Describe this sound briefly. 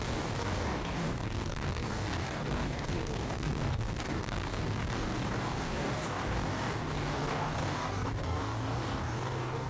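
Dirt late model race cars' V8 engines running hard around the track, several cars at once, loud and continuous, the engine note rising and falling as the cars go through the turns and down the straights.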